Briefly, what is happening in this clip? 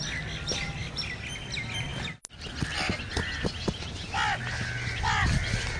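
Small birds chirping and calling repeatedly over a faint outdoor background.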